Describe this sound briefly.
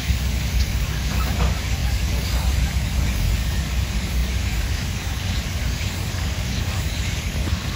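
Outdoor ambience.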